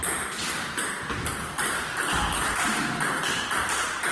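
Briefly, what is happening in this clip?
Table tennis balls clicking off bats and tables in rallies, quick ticks in runs with short pauses between points, with a few short high squeaks here and there.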